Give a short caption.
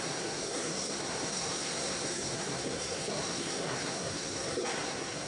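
CNC gantry machining center milling an aluminium mould cavity: a steady high whine over a continuous hissing rush of spindle, cutter and chips.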